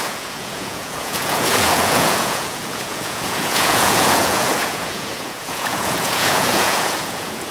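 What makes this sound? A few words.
ocean waves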